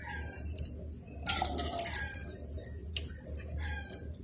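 Spiced beaten egg being poured into hot soybean oil in a frying pan, sizzling with faint, irregular crackles that start about one and a half seconds in.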